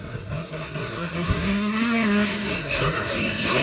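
Small two-stroke engines of a 1:5-scale FG gas RC car and a nitro RC car revving up and down as the cars race. Their overlapping engine notes keep rising and falling in pitch and cross each other.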